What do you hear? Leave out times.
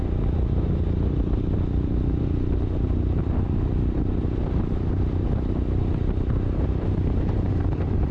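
Motorcycle running steadily at road speed, engine sound mixed with wind and road noise, picked up by a camera mounted on the rider.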